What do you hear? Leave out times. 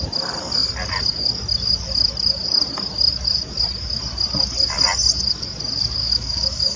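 A steady, fast-pulsing high insect chirring runs throughout, cricket-like, with scattered short honking calls from a flock of greater flamingos.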